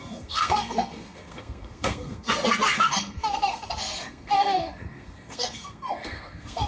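A toddler laughing in repeated short bursts of giggles.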